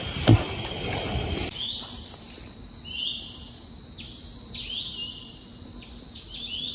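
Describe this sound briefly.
Night insects calling.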